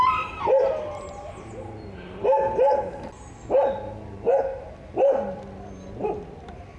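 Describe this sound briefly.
Dogs in shelter kennels barking in short repeated barks.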